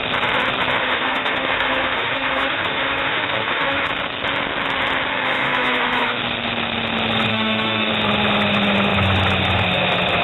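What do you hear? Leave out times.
Motorcycle engine droning at a steady cruise under wind and road noise, heard from on board.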